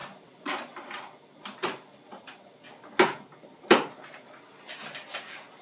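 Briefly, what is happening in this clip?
Hands plugging a cable adapter into the back of a desktop computer: a series of light knocks and clicks.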